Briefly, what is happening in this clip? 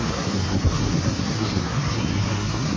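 Car traffic moving through a covered street: a steady rumble of engines and tyres, mixed with wind buffeting the microphone.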